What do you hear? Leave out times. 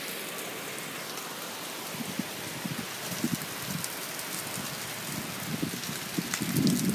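Heavy rain pouring down in a steady hiss.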